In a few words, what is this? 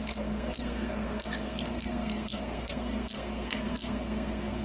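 handling clicks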